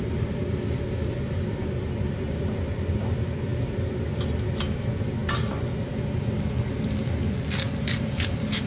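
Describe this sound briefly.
Food sizzling steadily on a steel teppanyaki griddle.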